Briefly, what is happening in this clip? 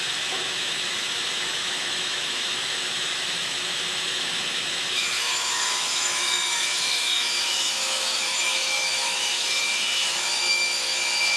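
Ridgid R4512 table saw running with a Ridgid wet/dry shop vac drawing from its dust port.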